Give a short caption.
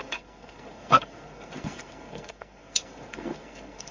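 Parts of a Sonos Play:1 speaker being handled and fitted back together: scattered light clicks and knocks of plastic and metal, with a small screwdriver working a screw.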